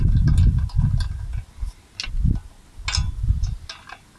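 Lug nut being turned by hand on a car wheel stud: scattered light metallic clicks and ticks. Irregular low rumbling underneath, loudest about half a second in.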